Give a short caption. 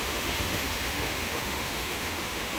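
Torrential black-rainstorm rain pouring steadily onto wet road and pavement: a dense, even hiss with no letup.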